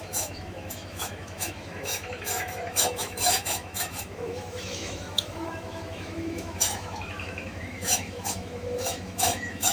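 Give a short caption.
An Indian street dog eating from a metal bowl: its teeth and tongue clink and scrape against the metal in irregular runs of small clicks.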